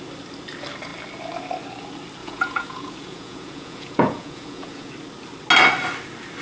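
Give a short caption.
Hot water poured from a saucepan into a glass jar, a faint trickle whose pitch rises as the jar fills.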